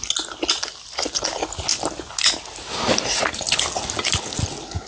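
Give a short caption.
Close-miked eating sounds: chewing and biting on shrimp and chicken wings, heard as an irregular string of short clicks and smacks.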